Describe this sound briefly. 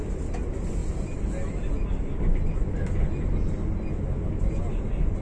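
Intercity coach running on the highway, heard from inside the cab: a steady low engine and road rumble.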